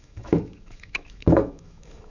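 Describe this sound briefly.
Hands work stiff fir branches into floral foam: needles rustle and stems scrape and rub.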